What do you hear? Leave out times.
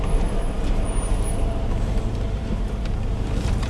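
Toyota AE86's engine idling steadily, heard from inside the cabin.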